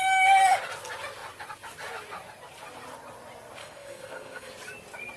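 Rooster crowing, the long held final note of the crow ending about half a second in, followed by fainter chicken calls from the pen.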